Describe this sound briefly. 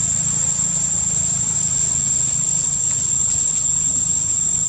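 Insects buzzing in one steady, unbroken high-pitched tone, with a low steady hum underneath.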